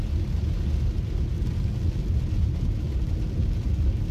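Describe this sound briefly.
Steady low rumble of a car driving, with an even hiss of rain and wet road over it.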